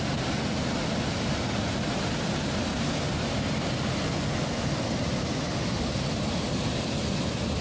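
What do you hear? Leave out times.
Mountain waterfall pouring over rock into a pool.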